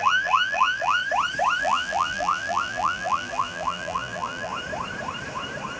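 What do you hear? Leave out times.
Emergency siren on a civil protection pickup truck in yelp mode.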